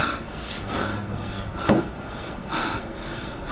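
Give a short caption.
A man breathing audibly after drinking water.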